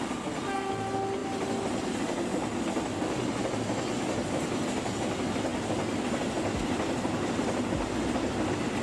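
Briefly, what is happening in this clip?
Freight train of flat wagons rolling past behind a KAI CC206 diesel-electric locomotive: a steady rumble of wheels on rail with the clickety-clack of wheels over rail joints.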